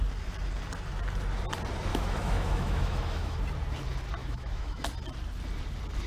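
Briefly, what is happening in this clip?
Mountain bike being ridden on a dirt trail: steady wind rumble on the microphone over tyre noise.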